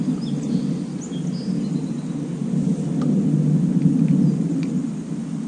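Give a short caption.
Steady low rumbling noise of wind on the microphone, with a few faint clicks of handling and brief faint bird chirps early on.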